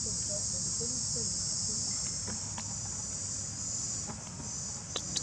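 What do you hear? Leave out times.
Steady high-pitched insect chorus.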